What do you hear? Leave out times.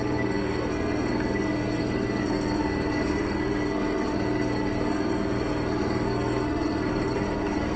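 Haier HLC1700AXS washer/dryer combo in its final spin with an unbalanced load: the drum motor runs with a steady whine and hum made of several fixed tones, holding one pitch and never ramping up.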